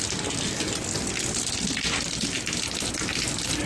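Handling noise from a camera phone being moved around: irregular faint crackles and rustling on the microphone.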